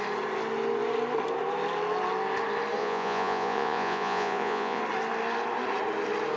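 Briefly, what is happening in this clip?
Several Ferrari 488 and 458 Challenge race cars' V8 engines at full throttle, their overlapping pitches climbing again and again as they accelerate up through the gears past the listener.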